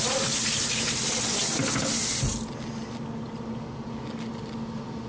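Kitchen tap running into a stainless-steel sink over crabs, shut off abruptly about two seconds in, with a couple of knocks just before it stops. After that only a faint steady hum is left.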